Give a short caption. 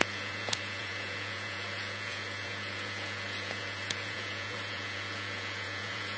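Steady low electrical hum with an even hiss, and a few faint clicks.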